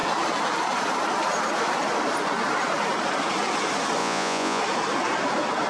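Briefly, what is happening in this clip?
Steady outdoor rushing noise, even and unbroken, with no engine or voice heard.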